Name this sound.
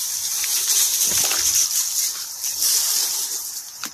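footsteps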